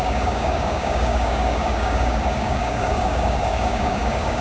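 Steady low mechanical rumble and hum, even throughout, with no distinct clicks or knocks.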